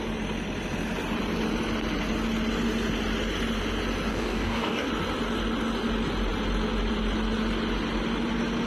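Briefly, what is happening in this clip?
Hyundai 140 crawler excavator's diesel engine running steadily under hydraulic load while digging mud, with a few sharp knocks.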